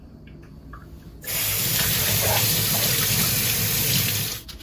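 Kitchen faucet running over eggplants being rinsed by hand, turned on about one and a half seconds in and shut off near the end.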